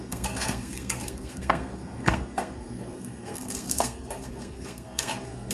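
Chef's knife slicing through a red onion and knocking on a plastic cutting board in irregular taps, over a low steady hum.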